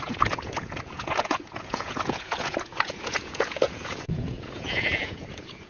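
A farm animal bleats once, a short quavering call, about five seconds in. Before it comes a run of small irregular clicks and knocks.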